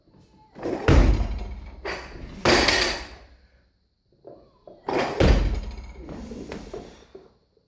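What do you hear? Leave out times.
A loaded Olympic barbell and the lifter's feet during a clean and jerk: a series of heavy thuds and metallic clanks as the bar is caught and driven overhead and the feet stamp into the split.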